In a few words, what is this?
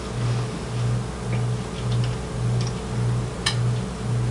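oscilloscope buttons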